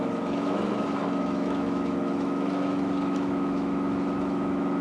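Bottom-load water cooler's pump running with a steady hum while priming the cold side, drawing water up from the bottle; it is a little noisier until the water reaches it.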